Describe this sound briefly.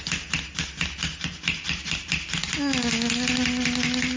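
Handheld plastic garlic grater rubbed quickly back and forth on a countertop as it grates a garlic clove.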